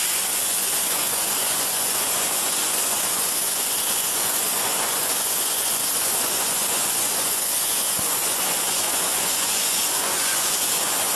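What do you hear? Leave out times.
Water jet from a 3000 psi pressure washer spraying a plastic lawn chair, heard as a steady high hiss that swells and eases as the jet moves; the washer's engine is barely heard.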